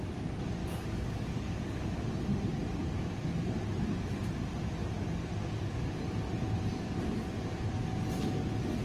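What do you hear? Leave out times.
Steady rumble inside a commuter train coach running along the track, with a few faint clicks here and there.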